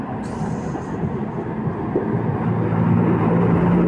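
A motor vehicle approaching with its engine running, growing steadily louder as it nears; its engine tone becomes clear in the second half.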